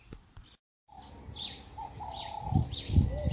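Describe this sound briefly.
Songbirds chirping rapidly.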